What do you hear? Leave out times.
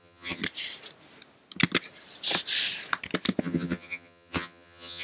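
Typing on a computer keyboard: irregular keystroke clicks in short bursts with brief pauses between them.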